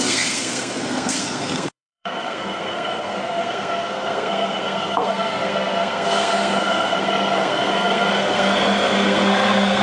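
A GWR train runs past the platform, then the sound breaks off briefly. After that an EWS Class 66 diesel locomotive's two-stroke engine drones past, its note climbing slowly, with a single click about halfway through.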